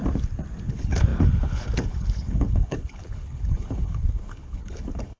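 Water slapping and sloshing against a plastic kayak hull on open ocean, with wind buffeting the microphone. The sound cuts out for a moment near the end.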